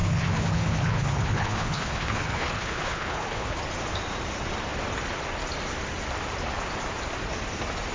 water tower tank drone, Torun Poland
playing the structural bars on the old water tank while it is raining outside